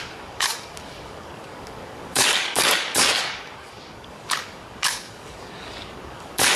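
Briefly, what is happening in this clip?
A string of suppressed .22 LR rifle shots, a dozen or more sharp reports at uneven intervals, some in quick clusters, each with a brief ring. The rifle has a 3D-printed PLA suppressor and is firing near-subsonic target ammunition: the shots are nice and quiet, but this ammunition does not cycle the rifle's action very well.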